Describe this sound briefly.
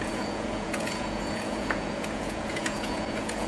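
Wire balloon whisk stirring batter in a glass bowl, gently rather than beating: light, irregular ticking of the wires against the glass over a steady background hum.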